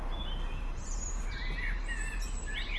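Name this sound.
bird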